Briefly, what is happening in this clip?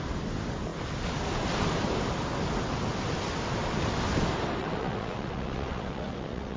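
Ocean surf washing up the beach, with wind buffeting the microphone.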